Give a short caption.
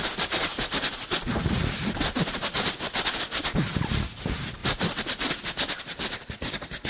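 A man's vocal imitation, by mouth alone, of a train crossing another train. It opens with a rhythmic chugging.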